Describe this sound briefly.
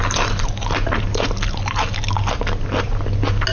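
Close-miked mouth sounds of eating noodle soup.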